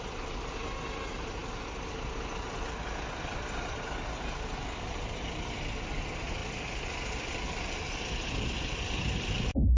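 Large coach buses' diesel engines idling, a steady rumble mixed with street noise. About nine and a half seconds in it cuts off suddenly and is replaced by a much louder, deep booming tone.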